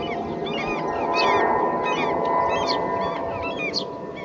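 A chorus of short, repeated chirping animal calls, several overlapping at about three a second, over a faint steady hum.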